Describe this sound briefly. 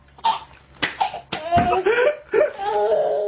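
People laughing hard in quick, repeated bursts.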